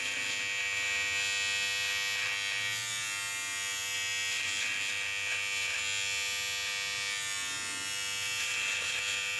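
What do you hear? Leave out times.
A Gillette Intimate cordless, battery-powered hair trimmer with an 11 mm guide comb runs steadily against a goatee.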